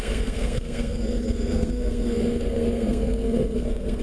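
Nissan Patrol GR Y61 4x4 driving on a dirt road, heard from inside the cab: a steady engine drone over a low rumble.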